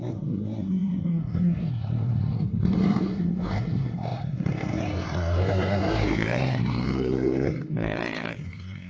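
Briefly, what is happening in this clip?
Dirt bikes' engines revving hard as they ride past close by, the pitch climbing and falling with throttle and gear changes.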